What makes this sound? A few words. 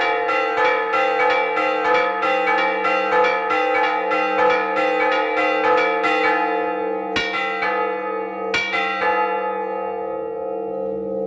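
church bell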